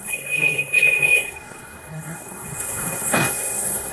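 A high, steady squeal for about a second and a half, then the rush of a passing motor vehicle swelling up, with a knock at its loudest point.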